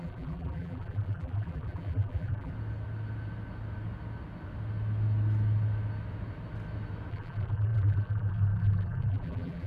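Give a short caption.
Jet aircraft engine noise: a steady rumble with a thin, steady high whine, and a low hum that swells and fades several times.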